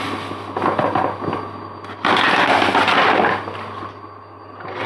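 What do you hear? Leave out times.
Spatula stirring and scraping atta flour through melted ghee in a nonstick wok. It starts as a run of short strokes.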